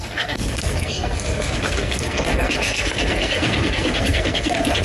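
Dog panting with quick, even breaths through its open mouth.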